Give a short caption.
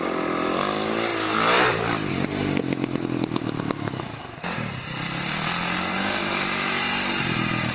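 A 2004 Husaberg 450 single-cylinder four-stroke dirt bike being ridden hard.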